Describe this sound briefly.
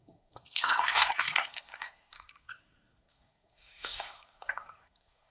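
A liquid is poured into a glass measuring jug.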